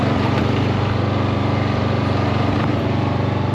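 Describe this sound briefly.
Ride-on lawn tractor's engine running steadily while it pulls a loaded garden trailer.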